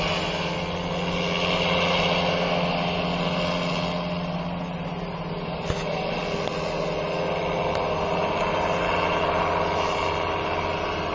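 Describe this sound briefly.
Paramotor engine and propeller running at high power through the takeoff run and climb-out.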